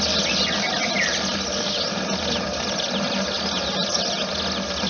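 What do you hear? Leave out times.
Baya weaver colony chattering.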